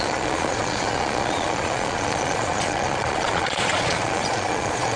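Outdoor ambience: a steady soft background hiss with a few faint, distant bird chirps. A quick cluster of sharp clicks comes about two-thirds of the way in, and a rapidly pulsing low tone starts just before the end.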